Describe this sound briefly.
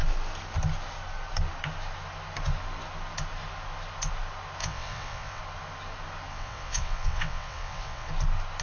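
Computer mouse buttons clicking, a dozen or so sharp clicks at irregular intervals, over a faint steady low hum.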